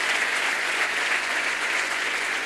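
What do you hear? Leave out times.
A large audience applauding steadily.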